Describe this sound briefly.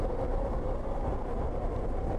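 Motorcycle cruising at about 25 km/h: steady engine and road noise mixed with wind rushing over the mounted camera's microphone.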